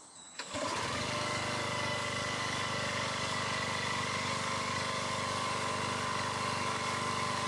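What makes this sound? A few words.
cable blowing machine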